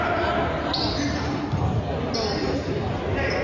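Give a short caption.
A basketball bouncing on a hardwood gym floor during play, the thumps echoing in a large hall over the voices of players and spectators.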